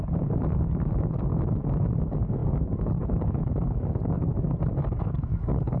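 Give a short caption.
Wind buffeting the microphone of a 360 camera riding along in a bicycle race at speed: a steady, heavy low rushing with no break.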